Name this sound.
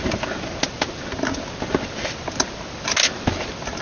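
metal parts handling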